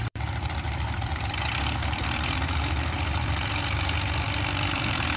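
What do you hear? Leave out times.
Antique tractor engine running steadily under load as it pulls a weight-transfer sled down the pulling track.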